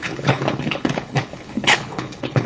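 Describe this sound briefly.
Quick, irregular clicks and taps of small hard plastic toy animal figures knocked and walked across a hard surface.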